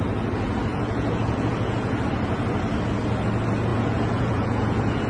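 Komatsu 980E diesel-electric mining haul truck running as it drives slowly: a steady low engine hum under a dense, even rushing noise.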